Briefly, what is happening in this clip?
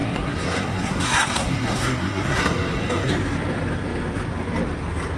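Truck engine running steadily with a low drone, with several short bursts of hiss or rattle over it.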